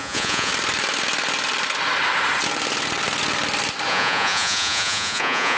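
Impact-type power tool hammering rapidly in several bursts with short pauses, working on a car's suspension ball joint hardware. A single sharp metallic knock stands out about five seconds in.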